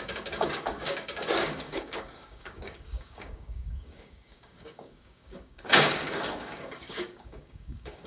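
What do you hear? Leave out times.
Irregular knocks, bumps and scraping as a wooden roof truss is handled and swung upright by hand.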